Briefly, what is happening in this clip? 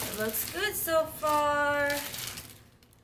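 Plastic wrapping on a new suitcase crinkling and rustling as it is handled.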